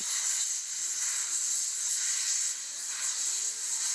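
C61 steam locomotive standing at rest, venting steam from low by its cylinders with a loud, steady hiss.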